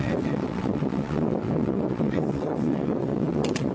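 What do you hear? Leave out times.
Boat engine running with a steady drone.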